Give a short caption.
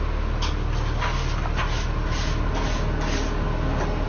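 A steady low hum, like an electrical appliance or fan running.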